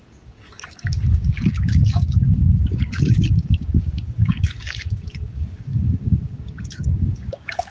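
Hands splashing and sloshing in shallow lake water at the shore, an irregular watery churning that starts about a second in and stops about a second before the end.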